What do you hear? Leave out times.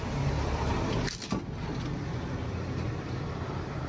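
Steel railway wheel rolling slowly along the rail, crushing plastic razors, a toothbrush and mobile phones laid on it. Several sharp cracks and crunches rise over a steady engine rumble.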